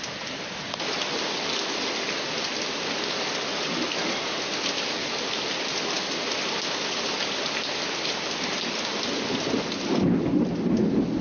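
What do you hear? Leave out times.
Heavy rain pouring down steadily.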